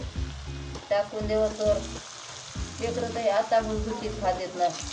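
Oil bubbling and sizzling in a kadhai as food fries. A woman's voice talks over it in two short stretches.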